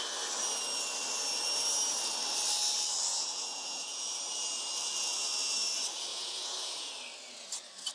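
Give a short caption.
Hercules 10-inch compact table saw running and ripping a 2x4 lengthwise with its 40-tooth stock blade, played back sped up two and a half times. The saw runs steadily with a high whine through the cut.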